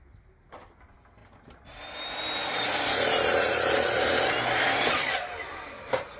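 Ryobi sliding miter saw spinning up about one and a half seconds in with a rising whine and cutting through a pressure-treated board for about three seconds, then switched off and winding down. A sharp knock comes about five and a half seconds in.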